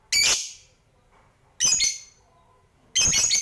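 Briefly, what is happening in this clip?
A lovebird's ngekek.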